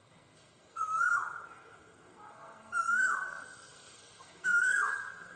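Asian koel calling three times, about two seconds apart. Each call is a clear held whistle that slides sharply down at its end, and each is a little louder than the one before.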